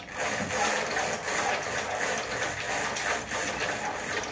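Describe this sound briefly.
Zebra roller blind being raised by its pull chain: a few short rattles.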